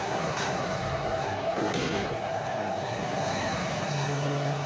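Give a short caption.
Workshop background: a steady high-pitched hum under a low engine-like rumble that rises and falls.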